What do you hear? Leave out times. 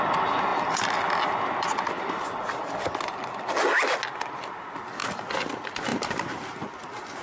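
Zippers on bags and cases being pulled open and shut, among rustling of fabric bags and the small clicks and knocks of gear being handled.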